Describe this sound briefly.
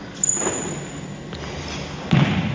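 Hard stamps or slaps from a martial artist performing a kung fu form.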